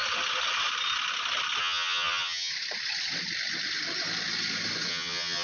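Steady hiss of rain that drops abruptly to a softer rain about two seconds in. From about halfway a bus engine hums low underneath.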